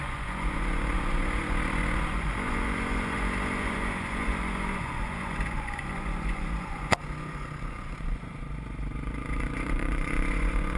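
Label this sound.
motorcycle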